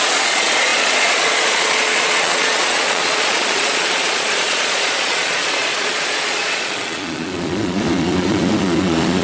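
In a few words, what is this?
truck engine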